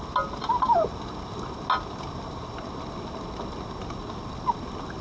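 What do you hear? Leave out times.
Red foxes feeding at dishes on gravel.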